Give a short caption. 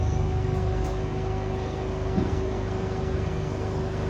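Interior of an Alexander Dennis Enviro200 single-deck bus: its engine and ventilation run steadily, a low rumble with a constant tone held over it.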